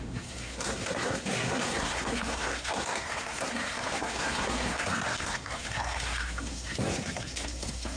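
Water from a hose pouring into a stainless steel bowl and splashing as gloved hands swish raw anchovy fillets in it, rinsing them. The splashing grows louder about half a second in.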